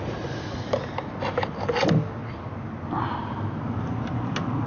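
Hands working the rubber air intake tube off the throttle body: scattered plastic and rubber clicks and knocks, one sharp knock about two seconds in, then a steadier rustling scrape. The engine is off.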